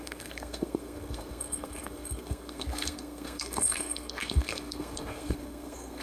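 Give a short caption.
A pet crunching and chewing dry kibble.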